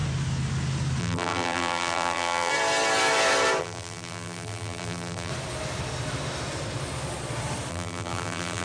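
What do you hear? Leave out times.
Locomotive air horn on the lead unit, an EMD SD70ACe, sounding in blasts over the diesel rumble.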